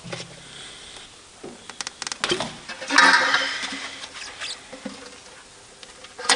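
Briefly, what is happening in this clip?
Hand tools and metal parts clinking, knocking and rattling in short irregular bursts with quiet gaps, as the old Solex carburettor and its air intake are unbolted and lifted off the engine.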